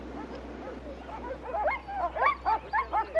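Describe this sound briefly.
Tracking dogs baying and barking in a rapid string of short calls.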